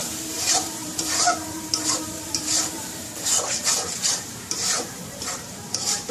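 A spatula scraping and stirring young jackfruit curry in a hot non-stick wok, in repeated strokes about twice a second over a steady frying hiss. This is the final dry-frying stage of the dish.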